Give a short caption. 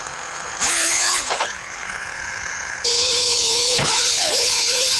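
Nitro glow engine of a radio-controlled monster truck revving, its high-pitched whine rising and falling in repeated bursts as the throttle is worked.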